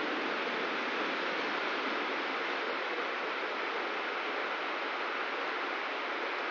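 Heavy rain pouring down steadily onto a flooded street, a dense even hiss that does not let up.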